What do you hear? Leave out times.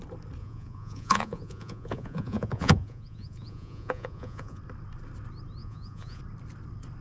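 Clatter of gear being handled on a boat deck.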